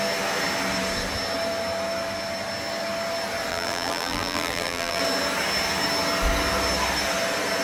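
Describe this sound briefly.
Corded upright vacuum cleaner running steadily over carpet: a dense rushing noise with a constant motor whine.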